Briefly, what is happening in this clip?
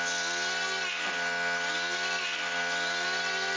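Electric palm sander running on a metal lathe casting.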